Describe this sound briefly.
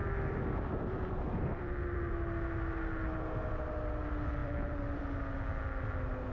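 Nanrobot LS7+ electric scooter's hub motors whining over wind noise on the microphone while riding.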